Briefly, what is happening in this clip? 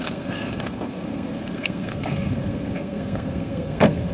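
Scattered clicks, scrapes and brief rustling of things being handled.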